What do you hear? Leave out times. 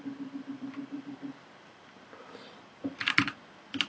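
Computer keyboard typing in quick bursts of keystrokes.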